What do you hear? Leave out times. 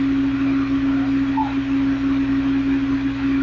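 A box fan running, giving a steady low hum on one unchanging tone.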